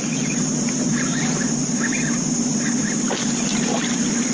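Steady high drone of insects over a low, even background hum, with faint scattered chirps. About three seconds in, a single quick swish-click as a fishing rod is cast.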